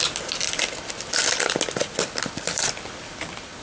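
Foil booster pack wrapper crinkling and tearing as a trading-card pack is opened, in quick crackly bursts that stop about three seconds in.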